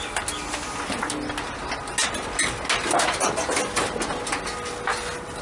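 A dove cooing in the background, with scattered sharp knocks, scuffs and footsteps on dirt as a person gets up and walks off. The loudest knocks come about two and a half seconds in and again near the end.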